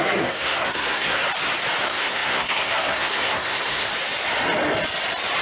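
Muscle car's exhaust running loud inside a concrete parking garage: a dense, continuous rattle of rapid pops and crackles with no break.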